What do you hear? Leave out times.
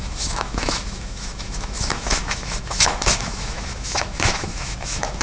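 Tarot cards being shuffled by hand: a run of irregular, light clicks and slaps of card on card.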